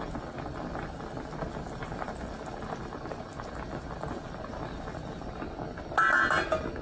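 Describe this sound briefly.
Chicken adobo bubbling at a steady simmer in a stainless steel pot.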